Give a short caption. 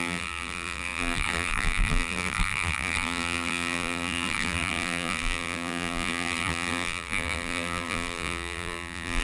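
Off-road motorcycle engine running and rising and falling in pitch as it climbs a rocky trail.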